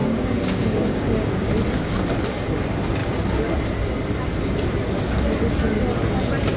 Gesundbrunnencenter - Realmarkt, Kasse
18.03.2009 20:00 REAL supermarket, at the cash, closing hour.
Berlin, Germany, 18 March